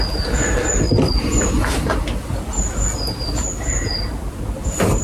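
Two faint metallic knocks, about a second in and near the end, from a VW stroker crankshaft rocking in a bare engine case half: the clunk of a main bearing that is not seated properly. Faint bird chirps repeat in the background.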